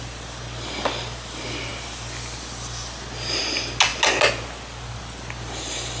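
A domestic cat purring faintly as it is petted, a low steady rumble, with soft rustles of a hand stroking its fur. About three and a half seconds in come three quick sharp clicks, the loudest sound in the stretch.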